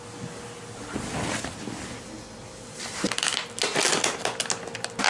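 Plastic takeout packaging crinkling and rustling in quick, irregular bursts as food containers and bags are unwrapped, starting about three seconds in.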